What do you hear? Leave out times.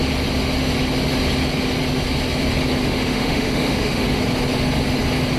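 The Scania N94UD double-decker bus's nine-litre five-cylinder diesel engine running with a steady drone, heard from inside the lower deck.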